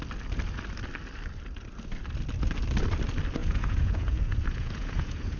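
Mountain bike descending a loose gravel and dirt trail at speed: tyres crunching over stones, with many small clicks and rattles from rocks and the bike, over a steady low rumble of wind on the microphone.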